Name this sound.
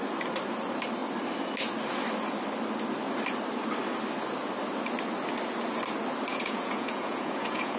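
car stereo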